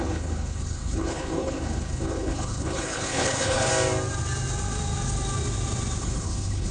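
CSX freight locomotive's air horn sounding separate blasts: a brief one, a long one, a short one and a final long blast that is loudest as the lead locomotive passes about three and a half seconds in, the pattern of a grade-crossing warning. After that comes the steady low rumble of the diesel locomotives and the freight cars rolling by.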